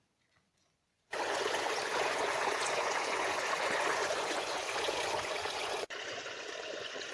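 Water from an irrigation channel pouring through a small gap in a mud bank, a steady splashing rush. It starts after about a second and a half of near silence and drops a little quieter about five and a half seconds in.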